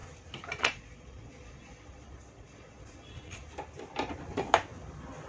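Sharp plastic-and-metal clicks and knocks as a car stereo's front panel and a pair of pliers are handled and set down on a workbench: one about half a second in, then a quick run of clicks around three and a half to four and a half seconds in, the last the loudest.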